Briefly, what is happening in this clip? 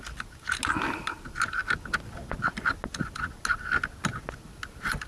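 Hand wrench clicking and metal clinking on the engine as the bolts of the engine lifting bracket are unscrewed: irregular sharp clicks and short metallic rattles.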